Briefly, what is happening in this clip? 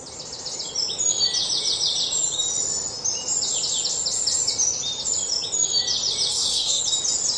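Birds chirping, with repeated short high trills and falling chirps.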